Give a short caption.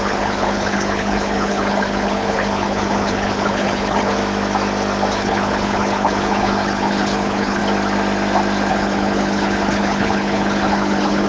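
Aquarium water trickling steadily, with a constant pump hum under it.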